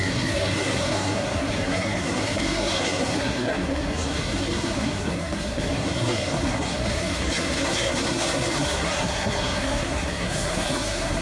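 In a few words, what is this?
train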